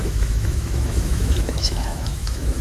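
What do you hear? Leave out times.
A woman whispering softly, over a steady low rumble.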